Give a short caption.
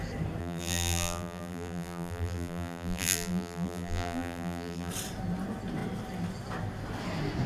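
Four short, spread-out scraping sounds over faint distant voices in an open square.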